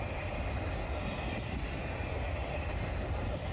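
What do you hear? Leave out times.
Long freight train rolling past: a steady, loud rumble of wheels on rail, with a faint high wheel squeal over it.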